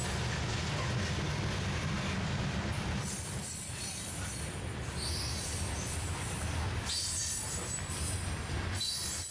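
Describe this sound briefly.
Coal train hopper cars rolling past: a steady low rumble of steel wheels on rail, with high-pitched wheel squeal coming and going several times.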